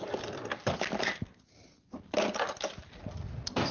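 Irregular clattering knocks and rustling of objects being handled and moved about, with a brief lull about halfway through.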